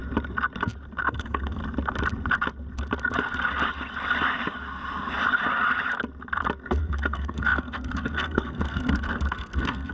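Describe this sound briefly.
Mountain bike rattling over a rough forest trail.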